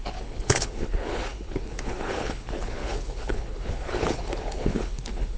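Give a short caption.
Close-miked chewing of a mouthful of soft, powdery shaved ice, a dense crunching and squeaking, with a metal spoon scraping into the pile of ice and a few sharp clicks.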